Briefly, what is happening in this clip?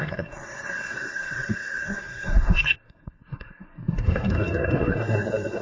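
Scuba diver breathing through a regulator underwater.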